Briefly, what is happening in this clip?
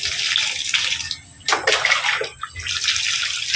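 Water poured from a small plastic pot onto potting soil, splashing in three spells with short breaks, the pot refilled from a bucket between pours.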